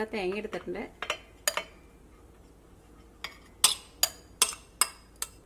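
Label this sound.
bowl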